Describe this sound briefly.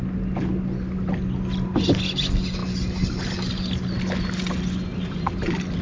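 A bass boat's bow-mounted electric trolling motor hums steadily, with scattered clicks and knocks as a small bass is hooked and brought aboard.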